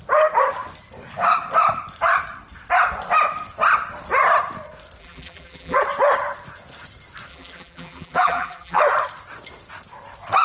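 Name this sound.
dog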